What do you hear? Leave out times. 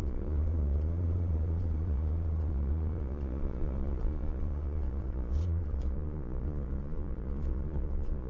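Inside a car's cabin.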